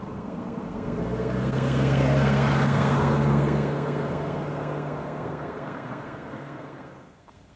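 A motor vehicle driving past: the noise swells over a couple of seconds, is loudest around the middle with a steady low engine hum, then fades away shortly before the end.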